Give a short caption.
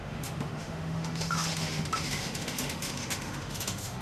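Metal spoon and ladle clinking and scraping against stainless steel bowls as chili dressing is scooped and a cockle salad is mixed.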